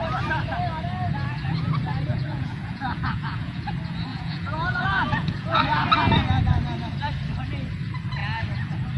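Distant shouts and calls of footballers across an open field, several overlapping voices. The calls come in clusters and are loudest a little past the middle, over a steady low background rumble.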